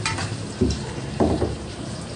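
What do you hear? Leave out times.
Rolling pin knocking and tapping on the rolling board at irregular intervals as a puri is rolled out, about ten sharp knocks in all.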